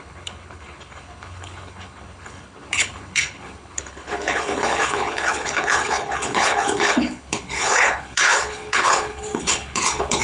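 Metal spoon stirring thick reduced milk in a large metal pan, scraping and clinking against the pan's bottom and sides in a rapid, uneven run. The stirring starts about four and a half seconds in, after two single clinks.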